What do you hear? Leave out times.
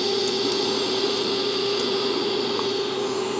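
DC TIG welding arc on a titanium-to-stainless butt joint, a steady hiss with a few faint crackles over a steady hum.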